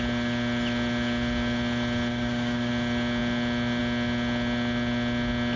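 Steady hum from a generator, a stack of unchanging tones that drowns the rest of the audio. The uploader says the generator was broken and being repaired.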